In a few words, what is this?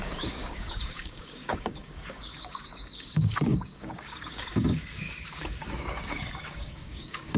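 canoe paddle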